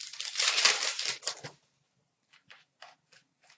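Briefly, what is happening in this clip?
Hockey card packs and cards being handled by hand: three stretches of crinkling and tearing wrapper and rustling card stock, with light clicks of cards flicked and set down between them.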